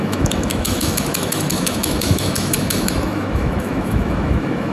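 Quick run of small plastic clicks, about seven a second for nearly three seconds, as a cap is twisted shut on an eyeliner tube; a few more clicks near the end.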